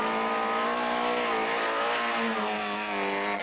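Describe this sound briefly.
Rally car engine running hard at high revs, steady in pitch.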